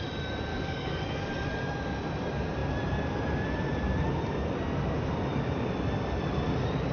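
Thin whine of a radio-controlled model dump truck's electric drive and gearbox, its pitch drifting slightly as it drives and fading near the end, over the steady din of a crowded exhibition hall.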